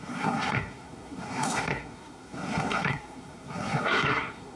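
Keurig 2.0 single-serve brewer starting a brew, its pump running in repeated noisy swells about once a second as it pushes water through before the coffee starts to pour.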